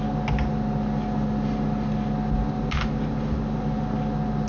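A few scattered clicks of a computer keyboard and mouse, the loudest about three seconds in and two quick ones near the end, over a steady low hum.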